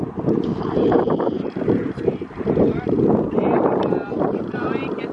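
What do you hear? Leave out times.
Wind buffeting the camera microphone, a low rumble that rises and falls in gusts.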